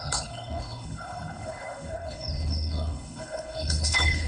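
Small birds chirping in the background, a scatter of short high chirps. A soft knock comes about four seconds in, with a low rumble around it.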